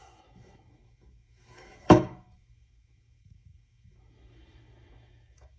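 A bat compression tester being worked on a softball bat: one sharp knock about one and a half seconds in with a brief ring, then faint handling noise as the pressure is taken up.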